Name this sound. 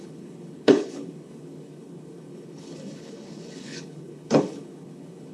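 drywall knife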